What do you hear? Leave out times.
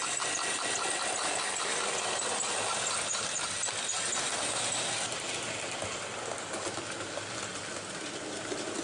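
OO-scale model trains running on the layout track: small electric motors whirring with a rapid fine ticking from wheels and mechanism. The sound rises and falls as the trains pass.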